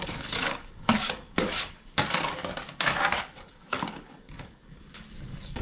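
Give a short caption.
Metal spoon scraping and clinking against an aluminium tray as raw rice is pushed off it into a pot of stew.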